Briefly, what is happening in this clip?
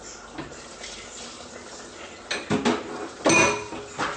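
Kitchen clatter.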